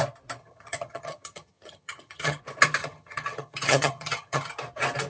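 Lid of a stainless steel Cornelius keg being fitted and latched by hand: a run of irregular metallic clicks and rattles over a steady low hum.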